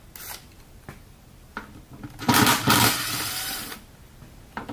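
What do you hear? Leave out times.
Cordless power driver backing out the screws of a motorcycle fuel tank's pump cover plate.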